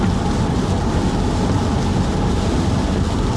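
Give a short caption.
Steady road and engine noise inside the cabin of a moving minivan travelling at speed: an even low rumble with hiss.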